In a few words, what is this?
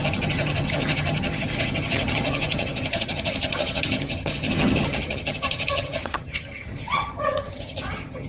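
dog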